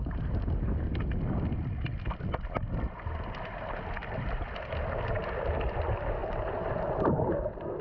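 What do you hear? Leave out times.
Muffled underwater sound picked up by a camera in a waterproof housing: a low rumble of moving water with many scattered sharp clicks.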